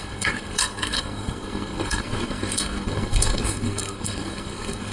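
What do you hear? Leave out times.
Metal forks and spoons clinking and scraping against ceramic bowls of noodle soup in irregular sharp clicks, with noodles being slurped and chewed.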